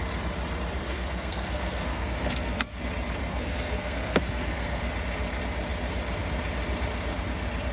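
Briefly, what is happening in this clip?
Semi truck's diesel engine idling steadily, growing louder as it comes closer.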